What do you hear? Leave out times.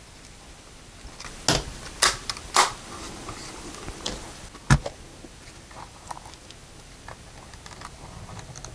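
Sparse clicks and knocks of small plastic parts as a Sony TC-40 cassette recorder's case is handled and fitted back together.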